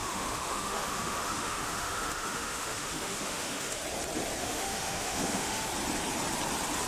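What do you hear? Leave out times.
Howling wind.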